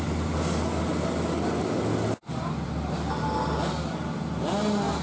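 A steady low engine hum under faint background voices. The sound cuts out completely for a moment a little under halfway through.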